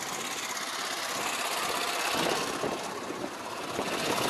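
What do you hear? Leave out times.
Small engine of an AP1 riding pesticide sprayer running.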